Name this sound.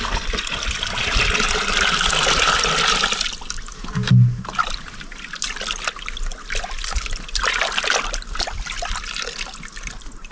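water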